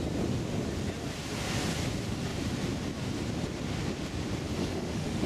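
Heavy ocean surf breaking and churning against a lava-rock shoreline, a steady low roar, with wind buffeting the microphone. A brighter rush of hiss swells about one and a half seconds in.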